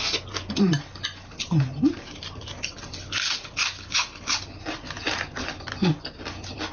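Close-up eating sounds: chewing a mouthful and crunching bites of raw vegetable, with wet mouth clicks and smacks. There are three short hummed "mm" sounds, about a half, one and a half and five and a half seconds in.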